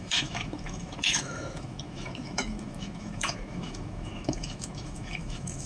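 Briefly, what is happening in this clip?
Close eating sounds of people chewing pounded yam with okra soup: irregular wet mouth smacks and sharp clicks, a few louder ones standing out over a soft low background.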